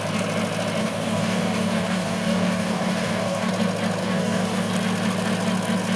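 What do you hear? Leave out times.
Small vintage tractor's engine running at a steady working speed while it pulls a rear-mounted topper mower through long grass.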